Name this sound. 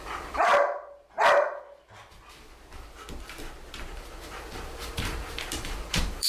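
dog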